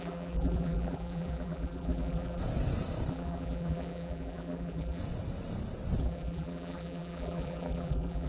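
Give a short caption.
Helicopter coming in to land, its rotor and turbine running steadily.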